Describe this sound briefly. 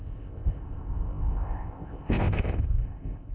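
Road and engine noise inside a moving car, picked up by dashcams.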